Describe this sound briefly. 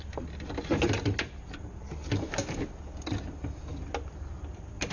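Irregular clicks, knocks and rattles of plastic wiring connectors and window-regulator parts being handled inside a car door.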